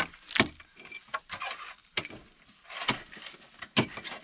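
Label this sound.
digging tool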